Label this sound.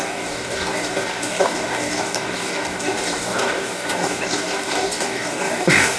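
hum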